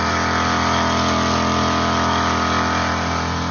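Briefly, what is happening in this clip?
Small engine of a knapsack power sprayer running steadily at working speed while it blows out spray mist.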